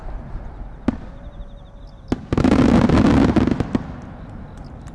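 Yonshakudama giant aerial firework shell: the rumbling echo of its burst dies away, broken by two sharp cracks, then a second loud rolling boom swells from about two and a half seconds in and fades after four seconds into a low rumble.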